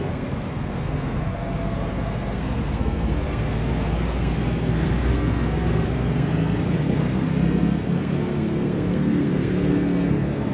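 Motor vehicle engines running, a steady deep rumble with shifting engine notes, heaviest about three and a half to six and a half seconds in.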